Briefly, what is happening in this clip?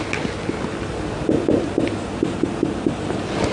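Whiteboard marker writing on a whiteboard: a run of quick short taps and a few thin squeaks as figures are written and boxed.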